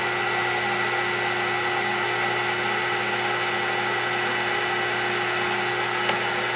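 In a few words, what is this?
lathe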